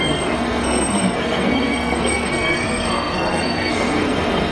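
Class 66 diesel-hauled steel coil train pulling slowly out, its wagons rolling by with a steady high wheel squeal over a continuous rumble.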